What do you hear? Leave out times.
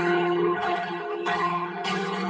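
Two swinging church bells, tuned to F3 and G3 (cast by the Magni founders in 1948 and 1853), rung a doppio.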